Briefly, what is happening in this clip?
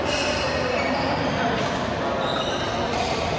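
Badminton rally.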